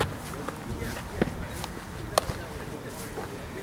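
A few sharp pops of a baseball being caught in a leather glove, the loudest right at the start and two more about a second and a half and two and a half seconds in, over faint distant voices and outdoor rumble.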